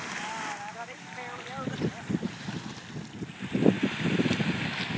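Wind buffeting a handheld microphone in irregular gusts, heavier in the second half, over a steady hiss of wind and gentle surf on a beach.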